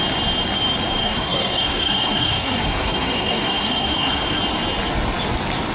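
Steady roar of fast-flowing floodwater, with a steady high-pitched tone held for about five seconds over it.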